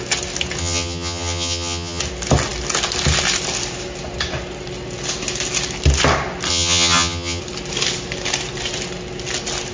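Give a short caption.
Clear cellophane bags crinkling while baked bars are packed and handled, with scattered sharp clicks and knocks.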